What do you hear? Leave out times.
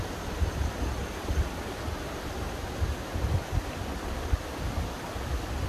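Moss-covered mountain waterfall and its stream pouring into a rock pool: a steady, even rush of falling water.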